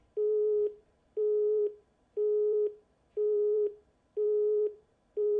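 Telephone busy tone: one steady pitch sounding in even half-second beeps, about one a second, six times.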